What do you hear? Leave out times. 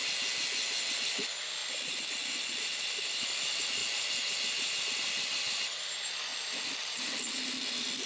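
Electric angle grinder running at full speed on a 3/8-inch steel plate, a steady high whine with the grinding noise swelling and easing as the disc bears on and lifts off the metal, cleaning layout marks from a weld test coupon.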